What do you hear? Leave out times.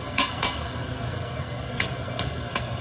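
Washed rice being knocked out of a plastic strainer bowl into a pot of lamb and broth.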